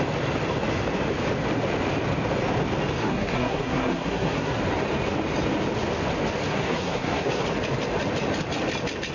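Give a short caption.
Freight cars rolling past at close range: a steady rumble of steel wheels on rail, with clickety-clack over the rail joints.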